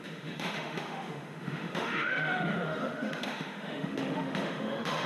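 Badminton rackets hitting a shuttlecock: sharp, separate pops about a second or more apart, echoing in a large gym hall.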